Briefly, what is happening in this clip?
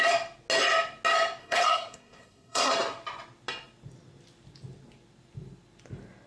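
A metal spoon scraping and knocking against a non-stick frying pan, the pan ringing faintly after each stroke, as sautéed courgette pieces are scooped out.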